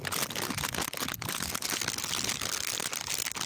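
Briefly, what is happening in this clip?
Dense crinkling and rustling close to the microphone, a continuous run of small crackles and clicks.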